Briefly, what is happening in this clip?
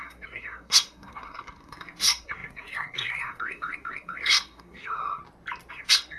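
Budgerigar warbling: a long run of fast chattering, squeaky notes and sharp clicks.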